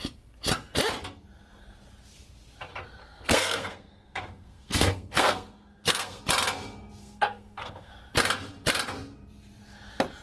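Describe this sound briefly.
Hand wrench working the bolts of a driveshaft's center support bearing bracket.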